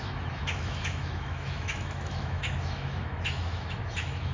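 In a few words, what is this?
animal calls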